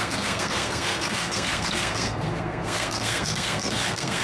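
A hand trigger spray bottle spritzing soapy water onto a Brazilian rain tree bonsai. It gives a rapid series of short hissing squirts, about four a second, with a brief pause about two seconds in.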